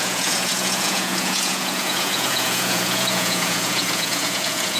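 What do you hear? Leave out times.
Massey Ferguson 6470 tractor's diesel engine running steadily while ploughing.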